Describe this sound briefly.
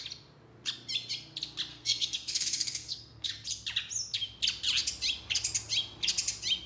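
Long-tailed shrike (cendet) singing hard: loud, fast strings of harsh chattering notes and squawks.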